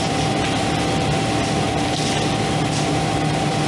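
Steady room hiss with a faint hum, and a brief soft rustle of a Bible page being turned about two seconds in.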